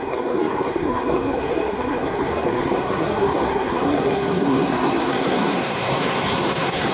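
Class 317 electric multiple unit pulling into the platform and slowing to a stop: steady motor and gear hum over wheel rumble, with a hiss building over the last few seconds.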